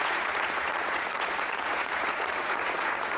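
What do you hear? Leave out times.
Audience applauding steadily.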